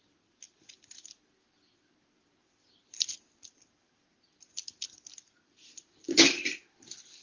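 Small plastic toy trains handled by hand on a quilt: scattered light clicks and knocks of plastic as they are picked up and turned over, with a louder, brief rustle about two-thirds of the way through.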